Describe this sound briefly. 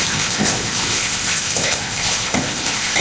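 Chopped onion sizzling in hot oil in a metal kadai at the tempering stage, with cumin and mustard seeds in the oil.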